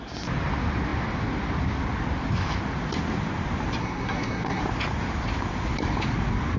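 Tennis rally on a clay court: sharp pops of the racket striking the ball and the ball bouncing, about seven of them at irregular intervals, over a steady low background rumble that sets in about half a second in.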